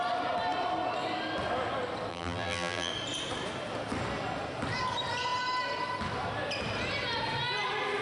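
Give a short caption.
Basketball dribbled on a hardwood gym floor during a game, with players' and spectators' voices calling out throughout and echoing in the large hall.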